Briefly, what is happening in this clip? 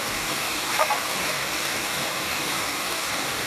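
Steady rushing hiss of high-pressure water jets spraying from the dam's outlet valves.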